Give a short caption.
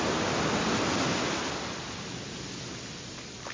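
Sea surf breaking and washing up the shore.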